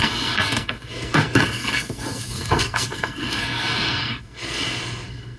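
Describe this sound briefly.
A coloring-book page being turned by hand: paper rustling and crackling.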